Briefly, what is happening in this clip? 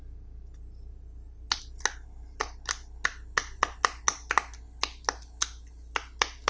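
Silicone pop-it fidget toy's bubbles being pressed in by fingers, each giving a sharp pop.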